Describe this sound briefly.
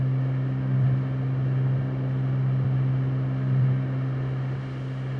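A steady low drone from an electric guitar through effects opens the set, holding one deep pitch with fainter higher tones above it and swelling gently in level.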